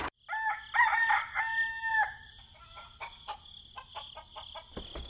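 A rooster crowing once, a cock-a-doodle-doo in several pitched syllables, followed by short, softer calls and clicks.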